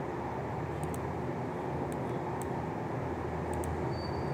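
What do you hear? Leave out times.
Steady, even background hum with no rhythm.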